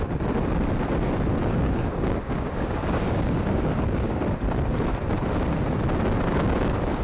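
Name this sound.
wind noise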